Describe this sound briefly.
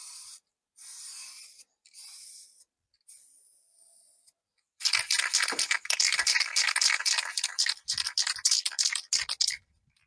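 Aerosol spray-paint can spraying white base paint in three short hissing bursts.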